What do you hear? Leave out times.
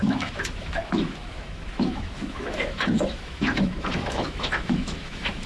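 Water lapping and slapping against the hull of a small aluminium dinghy, in irregular light knocks and splashes.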